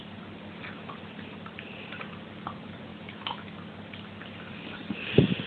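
Boxer puppy chewing and gnawing on something: faint scattered clicks and smacks of its mouth, with a short cluster of louder ones near the end.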